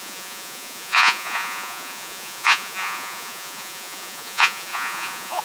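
Shotgun shots at a clay shoot: three sharp reports about one and a half to two seconds apart, the first followed at once by a second crack.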